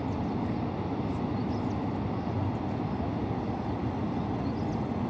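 Water released through Bhakra Dam's open flood gates rushing down the concrete spillway, a steady, unbroken noise.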